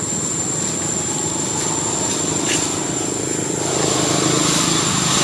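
Steady low hum of a distant engine, growing louder over the last two seconds, with a thin, high, steady tone above it.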